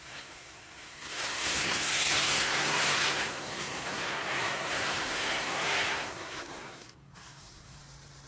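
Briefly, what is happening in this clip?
Small novelty fireworks burning.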